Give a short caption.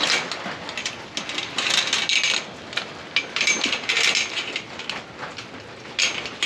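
Irregular clicking and rattling in short clusters, several times over, from something being handled or knocked about.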